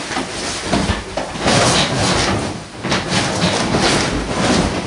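Bedding rustling and shuffling as a person climbs into bed and pulls the blanket over, in a run of irregular scrapes and rustles.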